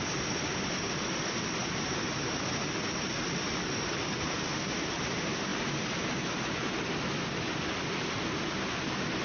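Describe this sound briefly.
Shallow rocky stream rushing steadily over boulders and small rapids, an even hiss of running water.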